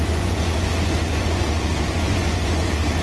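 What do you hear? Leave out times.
Large band sawmill running steadily with a loud low hum as its blade saws through a big log.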